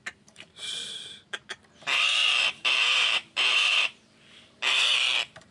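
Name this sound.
myna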